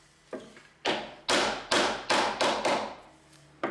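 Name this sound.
wood knocking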